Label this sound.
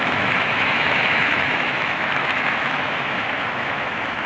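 rain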